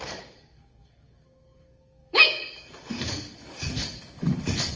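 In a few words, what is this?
karate practice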